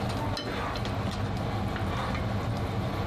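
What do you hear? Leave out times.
Chicken thighs simmering in a soy-garlic sauce in a frying pan, a steady bubbling sizzle, with a metal spoon clicking against the pan many times at irregular intervals as the sauce is spooned over the meat.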